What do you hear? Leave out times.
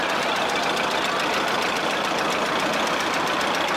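Engine of an antique Minneapolis-Moline tractor running as it drives slowly past, with a steady rapid firing beat and crowd chatter under it.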